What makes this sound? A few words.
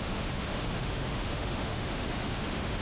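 waterfall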